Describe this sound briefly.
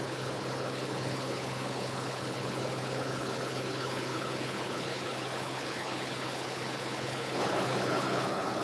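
Single-engine propeller plane in flight, heard from inside the cabin: a steady drone of engine and propeller, its tone shifting slightly a few times.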